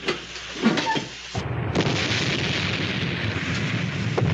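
Submarine ballast tanks being blown with compressed air to surface: a loud, steady rushing noise with a low rumble underneath. It starts suddenly about one and a half seconds in.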